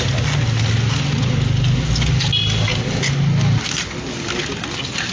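Low, steady engine hum that cuts off about three and a half seconds in, with scattered light clicks and rustles.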